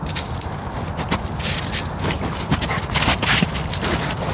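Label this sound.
footsteps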